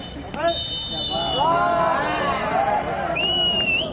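Spectators chattering at a football ground, with thin whistle tones about a second in and a louder, shrill referee's whistle blast near the end.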